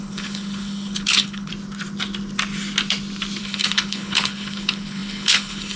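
Scattered light clicks and taps, a handful of sharper ones, from handling a metal bookmark while peeling the transfer tape off freshly burnished vinyl lettering, over a faint steady low hum.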